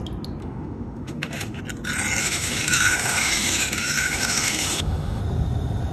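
A few light clicks, then a measuring spoon stirring and scraping around the bottom of a saucepan of soy-sauce seasoning for about three seconds. It cuts off suddenly, leaving a low steady hum.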